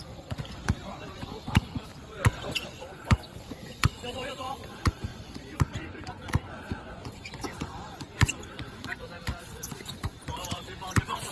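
A basketball dribbled on a hard court: a run of sharp thumps, about two bounces a second, with a few irregular gaps.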